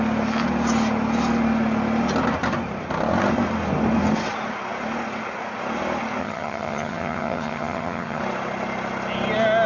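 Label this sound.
car engine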